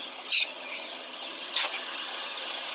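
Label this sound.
pointing trowel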